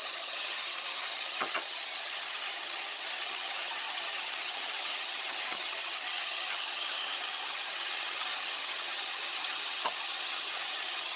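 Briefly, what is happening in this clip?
Kitchen faucet running steadily into a steel pot in the sink, a constant splashing hiss of water.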